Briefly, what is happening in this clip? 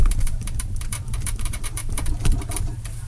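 Copic marker nib working over a cardstock die cut: a run of light, scratchy taps and strokes on the paper.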